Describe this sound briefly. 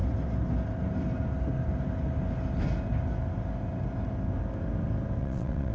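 Blackpool tram no. 715 running along street track, heard from inside the car: a steady rumble of wheels and running gear.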